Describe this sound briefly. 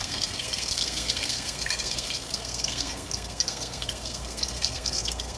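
Panko-breaded lane snapper fillets frying in shallow oil in a skillet.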